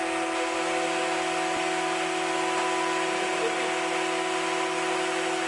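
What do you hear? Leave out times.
An electric motor running with a steady whine.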